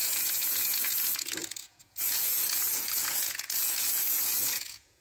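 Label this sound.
spray paint can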